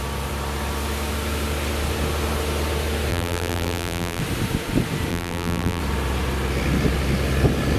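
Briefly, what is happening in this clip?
Case IH tractor's diesel engine pulling a loaded maize-silage trailer, growing louder as it comes up the track and passes close by, its engine note shifting in pitch a few times.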